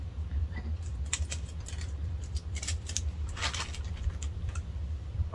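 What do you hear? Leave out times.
Scattered light plastic clicks and taps as hands work at the needle and bobbin area of a Brother SE350 sewing and embroidery machine, opening its parts, over a steady low hum.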